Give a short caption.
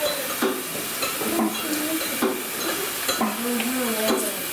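Steel cooking pots, lids and a ladle clinking and knocking at the stove as food is dished out.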